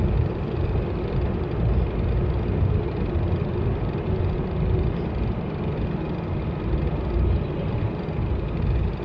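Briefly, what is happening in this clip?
Steady road noise during a ride: a low, uneven rumble with no distinct events.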